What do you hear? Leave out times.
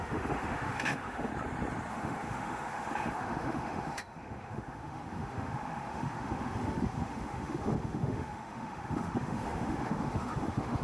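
Kato HD512E excavator's diesel engine running steadily under work.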